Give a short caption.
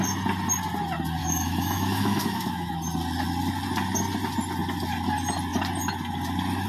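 Caterpillar D6R XL bulldozer's diesel engine running steadily under load as it pushes soil, with a wavering high whine and a rapid clatter of the steel tracks over it.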